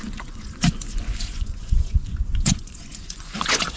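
A thin stick jabbed into a waterlogged mud hole, giving three sharp, wet smacks and squelches, probing the burrow for catfish.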